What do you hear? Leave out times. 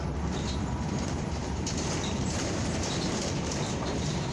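Cabin noise of a NABI 45C-LFW city bus under way: a steady engine and road rumble with frequent rattles from the bus body and fittings. A thin whine runs through it, drifting slightly in pitch.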